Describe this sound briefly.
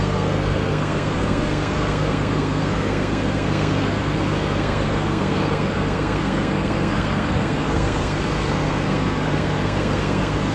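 Aquarium pump running, a steady low hum with an even hiss over it that does not change.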